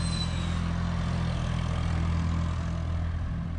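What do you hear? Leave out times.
Massey Ferguson 253 tractor engine running steadily while the tractor pulls a box blade in circles over loose soil.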